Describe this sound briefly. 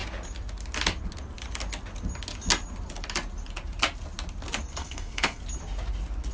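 Irregular light clicks and knocks.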